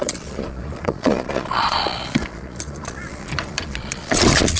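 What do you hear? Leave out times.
Clatter of handling on a plastic kayak.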